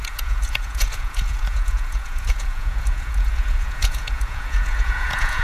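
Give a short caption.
Wind buffeting a handlebar-mounted action camera's microphone as a road bike rides along a concrete path: a steady low rumble with irregular clicks and knocks from the bike and path.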